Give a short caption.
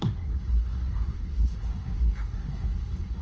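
Stylus tip tapping on an iPad's glass screen: about five faint, sharp taps, irregularly spaced.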